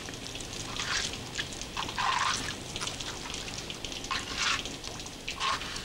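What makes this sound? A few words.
dripping water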